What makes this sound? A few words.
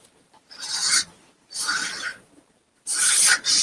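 marker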